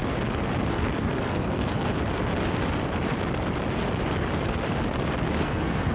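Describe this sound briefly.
Steady wind rushing over the microphone of a camera riding on a motor scooter at road speed, with the vehicle's rumble underneath.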